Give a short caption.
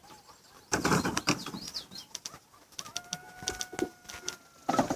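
A distant coyote howl.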